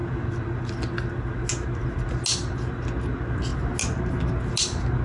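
Spyderco Chaparral lockback folding knife being worked by hand, its pivot just loosened a hair and checked for blade play: four sharp metallic clicks of the blade and back lock, the loudest about two and a half seconds in.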